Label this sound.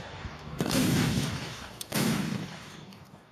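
fireworks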